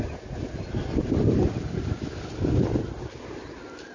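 Wind buffeting the microphone: low, uneven rumbling gusts that swell and fall three or four times.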